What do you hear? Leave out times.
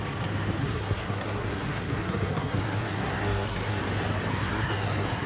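Steady road traffic noise with a strong low engine hum.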